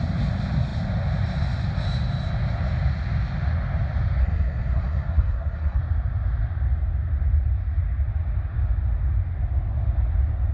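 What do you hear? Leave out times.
Boeing 747's four jet engines running at high power as it rolls away down the runway.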